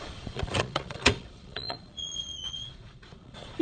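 A door being handled and opened: several sharp clicks and knocks, then a short high-pitched squeal about two seconds in.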